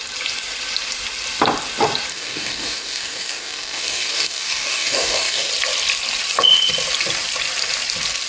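Sliced onions frying in hot olive oil in a non-stick pan, a steady high sizzle, while a wooden spatula stirs them and knocks against the pan a few times.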